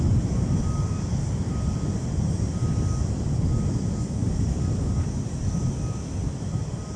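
Steady low rumble of outdoor industrial-site ambience, with faint short high beeps recurring roughly once a second.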